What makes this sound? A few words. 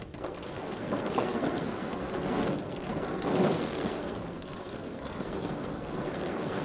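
rain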